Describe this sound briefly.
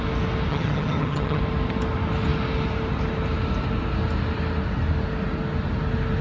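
Aerial cable car cabin travelling along its cable: a steady low rumble and wind noise, with a steady hum throughout.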